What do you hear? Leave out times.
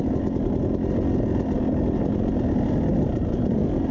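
Yamaha YZ250 two-stroke dirt bike engine running steadily under throttle as it is ridden over rough ground, heard from on the bike.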